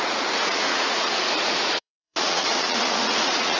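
Ocean surf breaking on a beach: a steady rushing wash of water. The sound drops out completely for a moment about two seconds in, then the surf resumes.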